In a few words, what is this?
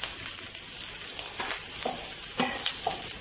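frying food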